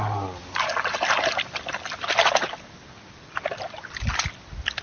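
Muddy water pouring and trickling off a plastic toy car held up out of a puddle. There is a longer spell of running water about a second in and shorter spells near the end, with a few soft low thuds.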